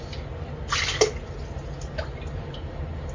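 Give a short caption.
Liquid dripping and splashing as a blender jar is rinsed out with chicken broth into a pot of mole, with a few short clinks of the jar and utensils.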